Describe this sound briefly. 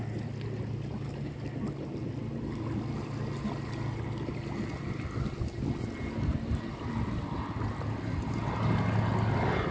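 Propeller-driven aircraft flying over.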